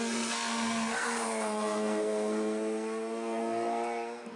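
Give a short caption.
Citroën Saxo race car's engine at full throttle, revving up in a long rising pull.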